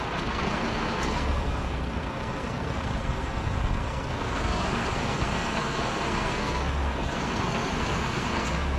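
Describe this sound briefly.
Renault Kerax 380 DXi tipper truck's diesel engine running as it drives the hydraulics of the Palfinger PK16001-K knuckle-boom crane while the boom is folded in. The sound changes several times as the crane's sections are worked.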